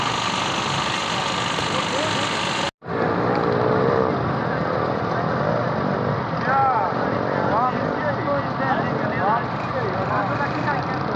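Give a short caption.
Many spectators talking and calling out over steady engine noise from off-road rally jeeps.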